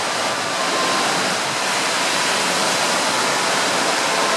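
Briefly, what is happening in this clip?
Storm wind rushing through a tall fir and neighbouring leafy trees: a steady rushing hiss of tossing foliage.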